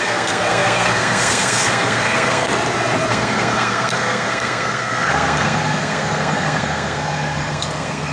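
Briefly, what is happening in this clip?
Motor grader's diesel engine running as the machine reverses.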